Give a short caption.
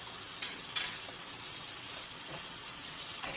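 Steady hiss of food cooking on the stove, with three sharp knocks of a utensil against a pot as fresh pasta is stirred in boiling water.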